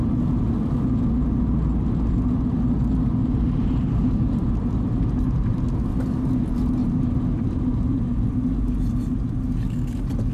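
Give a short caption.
Car driving at road speed: steady engine and tyre rumble.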